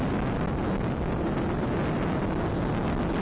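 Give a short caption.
Wind buffeting the microphone of a bike-mounted camera while riding a road bike at speed, a loud steady rush with a constant low drone.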